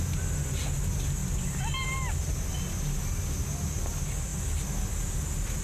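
A young kitten gives one short meow that rises and falls, about one and a half seconds in, over a steady low rumble.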